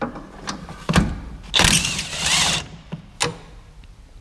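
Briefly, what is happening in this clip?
Ratchet wrench on a long socket extension clicking in short irregular bursts, loosening and backing out the Torx T50 bolts of a diesel engine's engine-mount bracket.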